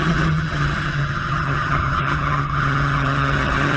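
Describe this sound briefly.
Spec Racer Ford's four-cylinder engine at racing speed, heard onboard.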